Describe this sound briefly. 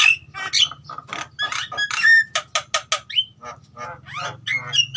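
A pair of caged Javan mynas (jalak kebo), male and female, calling together in breeding condition. Long runs of fast, harsh chattering and squawking notes, broken by brief pauses.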